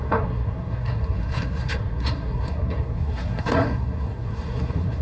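Two light clunks, a small one near the start and a louder one about three and a half seconds in, as the top cover of an outdoor air-conditioner condenser unit is handled and fitted back into place, over a low steady rumble.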